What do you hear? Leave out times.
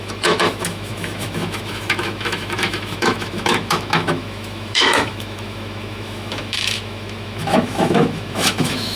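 Handling noises on a desk: a scatter of sharp clicks and knocks.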